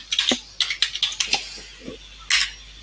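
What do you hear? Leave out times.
Typing on a computer keyboard.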